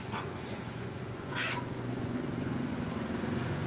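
A kitten gives one short cry about one and a half seconds in. A low engine drone then grows steadily louder in the background.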